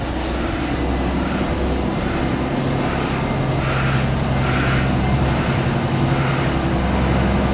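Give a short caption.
Wind blowing on the microphone over the steady hum of engines.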